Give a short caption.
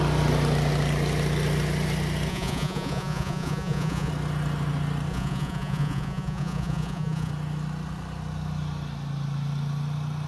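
A Beast zero-turn riding mower's engine running steadily as it tows a lawn sweeper across the grass.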